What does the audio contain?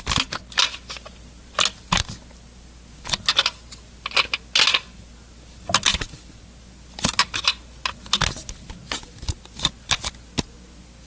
Cassette tape handling / creaky hinge of cassette tape case / fingers taping on plastic / shaking tape
Recorded with Zoom H6N + Rode NTG2
cassette, cassette-tape, tape